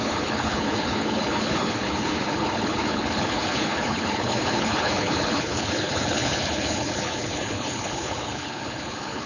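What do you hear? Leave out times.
Row of gas burners firing under metal bowls of beyran soup, a steady low rushing noise of the flames.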